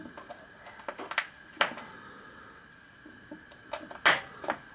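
Small copper tube pieces with brass caps being handled and set down on a wooden workbench: a scatter of light clicks and taps, the sharpest about one and a half seconds in and again about four seconds in.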